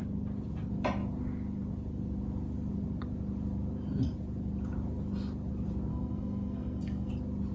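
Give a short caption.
Steady low hum, with a few faint clicks of a knife and fork on a wooden chopping board.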